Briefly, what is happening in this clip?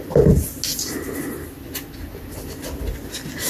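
Flat shoelaces being pulled through a sneaker's eyelets and handled: soft scattered rustles and scrapes of lace on leather, with a few dull thumps.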